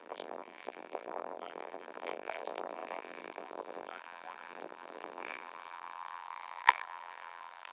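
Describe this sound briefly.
A football caught with a sharp slap.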